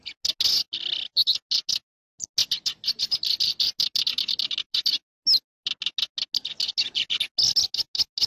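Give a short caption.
A small songbird singing.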